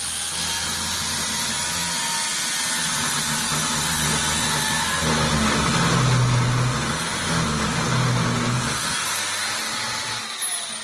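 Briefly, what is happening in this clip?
Parkside PMTS 180 A1 metal cut-off saw: the 1280 W motor starts up with a quickly rising whine, and its 180 mm abrasive disc grinds through a 4 mm-wall square steel tube.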